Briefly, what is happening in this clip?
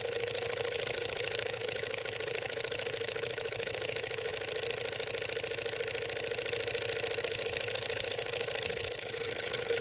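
Bing 9635/1 toy hot air engine of about 1899 running steadily, a continuous mechanical whirring with a steady hum.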